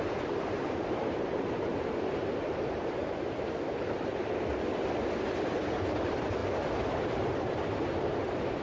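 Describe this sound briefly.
Ocean surf: a steady rushing wash of breaking waves.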